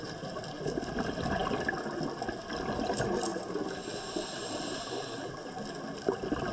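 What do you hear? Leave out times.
Scuba diver breathing through a regulator, heard underwater on the camera's microphone.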